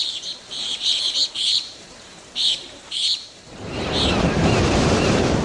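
Nature ambience: short, high bird chirps repeating over a quiet background. About three and a half seconds in, a rushing, surf-like noise swells up and stays loud.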